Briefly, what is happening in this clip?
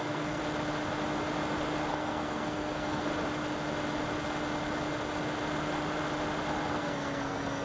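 Electric motor and propeller of an AXN Floater Jet RC plane running steadily in cruise, heard up close from the onboard camera: a steady whine over rushing airflow.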